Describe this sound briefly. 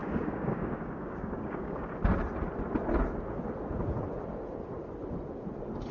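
Rolling thunder.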